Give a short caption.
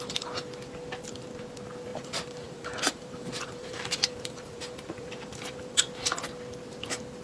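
Close-up eating sounds of a person eating soft durian flesh by hand.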